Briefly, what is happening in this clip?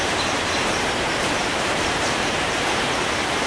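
Steady hiss of rain falling on the foliage.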